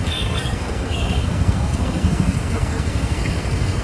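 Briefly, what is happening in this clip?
Slow, congested city road traffic.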